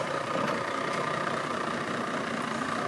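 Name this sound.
car engine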